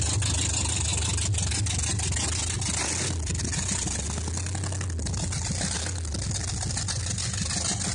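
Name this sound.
car engine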